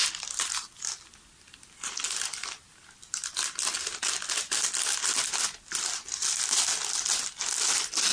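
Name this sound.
packaging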